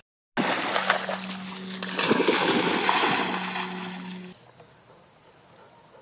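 A yellow retriever splashing as it wades through a shallow pond, loud from about half a second in and dying away about four and a half seconds in.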